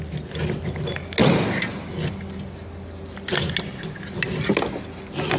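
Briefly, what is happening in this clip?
Thin metal shim crinkling and clicking as a Tolomatic air-cylinder piston, its O-rings wrapped in the shim, is worked into the cylinder tube by hand: scattered sharp metallic clicks and crackles.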